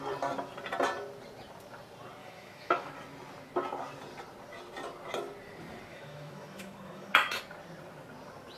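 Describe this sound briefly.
Metal spatula knocking and scraping against a steel frying pan as fried dal vadas are lifted out of the oil.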